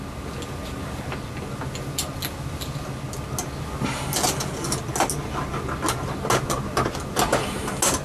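Small clicks and taps of airsoft gearbox parts being handled as the mainspring and spring guide are fitted into an AEG gearbox shell. Quiet at first; the clicks come more often from about three and a half seconds in, with a sharper one near the end.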